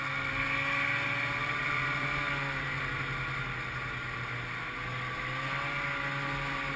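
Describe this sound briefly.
1995 Ski-Doo Grand Touring snowmobile's two-stroke engine running at trail-cruising speed.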